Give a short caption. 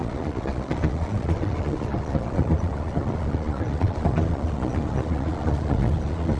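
Ffestiniog Railway narrow-gauge train running with a steady rumble.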